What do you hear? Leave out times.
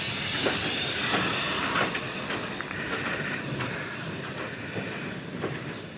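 Small steam tank locomotive running light under a footbridge.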